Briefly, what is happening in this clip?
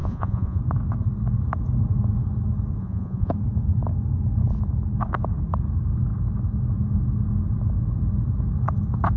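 Steady low rumble of a car's engine and road noise inside the cabin, cruising at about 60 mph and 2,000 rpm, with scattered light clicks and rattles. The car is in limp mode with its engine management light on.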